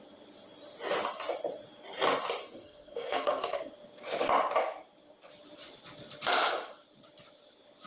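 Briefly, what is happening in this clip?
Kitchen knife cutting through a red bell pepper on a wooden cutting board: a single knock.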